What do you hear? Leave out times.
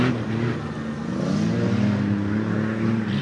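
Several car engines revving and accelerating, their pitch climbing and dropping as the throttles open and close.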